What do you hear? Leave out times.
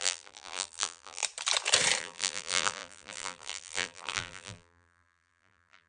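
Sheet of clear stamps crinkling and crackling as it is flexed and a stamp is peeled off its plastic carrier sheet.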